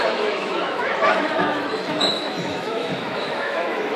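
Crowd of voices talking and calling in a large sports hall, echoing, with a few short thumps.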